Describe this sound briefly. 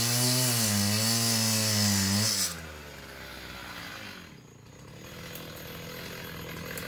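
Gas-powered handheld cut-off saw with an abrasive wheel.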